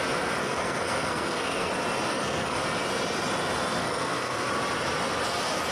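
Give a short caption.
F-4 Phantom II's twin J79 turbojet engines running on the ground.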